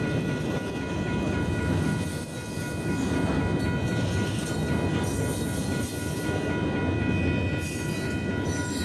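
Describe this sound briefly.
Union Pacific double-stack container freight train rolling past at close range: a steady rumble and clatter of the well cars' wheels on the rails, with a thin, steady high squeal of wheels against the rails running through it.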